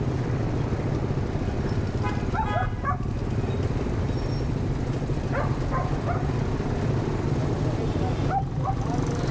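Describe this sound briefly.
Small salvaged motorbike engine of a homemade scrap-built mini car running steadily as the car drives slowly, mixed with the engines of passing motorbike traffic. Brief faint voices come in a few times.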